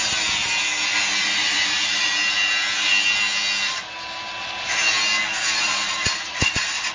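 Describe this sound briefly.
Cordless angle grinder cutting steel at a car's rear hub, trimming the brake area to clear a larger caliper: a steady high whine under a harsh grinding hiss.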